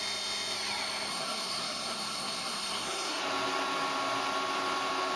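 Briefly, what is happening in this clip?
Star SR20R CNC Swiss-type lathe running through a program: a steady machine whine of several tones over fan-like hiss.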